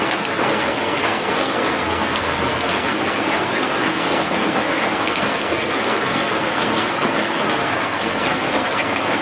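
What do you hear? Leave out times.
Heavy rain falling, a dense steady hiss of raindrops.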